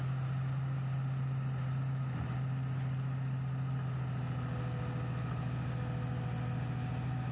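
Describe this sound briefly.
Komatsu hydraulic excavator's diesel engine running steadily under working load while the machine digs in mud, with a few faint clanks.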